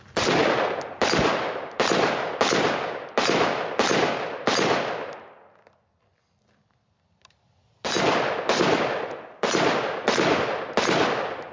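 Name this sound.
rifle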